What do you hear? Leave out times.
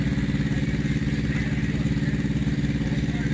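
An engine running steadily close by, with faint voices in the background.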